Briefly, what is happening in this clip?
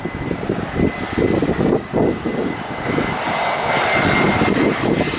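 Airbus A321 jet engines on landing approach: a steady whine over a rushing roar that grows loudest as the airliner passes close by, the whine dropping slightly in pitch as it goes away. Wind buffets the microphone throughout.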